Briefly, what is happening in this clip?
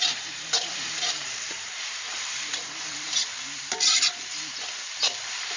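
Onion masala frying in oil in a kadai, sizzling steadily as it is stirred, with sharp knocks and scrapes of the stirring utensil against the pan.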